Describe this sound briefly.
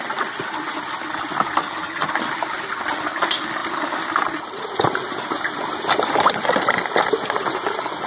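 Small stream trickling over rocks, with intermittent splashes and drips as a cloth bandana is dipped in the water and wrung out.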